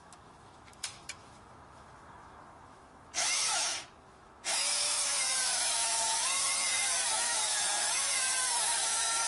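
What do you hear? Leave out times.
Milwaukee M18 FUEL cordless brushless chainsaw. A few clicks come first.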